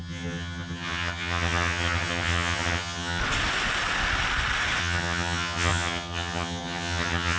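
Wind buffeting the microphone of a helmet-mounted GoPro, joined about a second in by a steady hiss of skis sliding over snow.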